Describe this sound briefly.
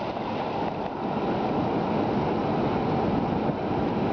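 Fast-flowing floodwater rushing and churning past a truck's side and tyres: a loud, steady rush of water.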